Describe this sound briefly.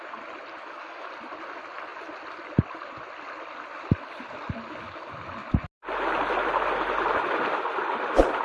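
Shallow stream running over rocks, a steady babbling rush of water with a few sharp knocks.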